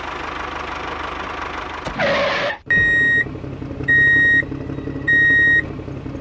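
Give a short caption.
Tractor engine running steadily.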